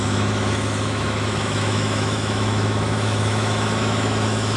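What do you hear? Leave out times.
John Deere farm tractor's diesel engine running under full load as it pulls a weight-transfer sled, a steady drone held at constant speed.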